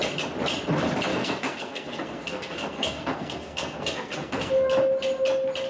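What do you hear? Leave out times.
Tatra tram running over badly worn track, its wheels and body clattering and rattling continuously.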